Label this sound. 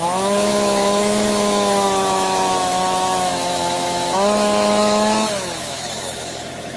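chainsaw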